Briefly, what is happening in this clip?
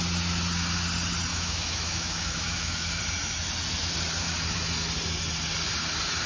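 Garden hose spray nozzle on its mist setting, spraying a fine mist of water onto a car window.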